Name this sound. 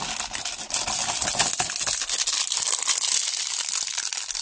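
plastic bag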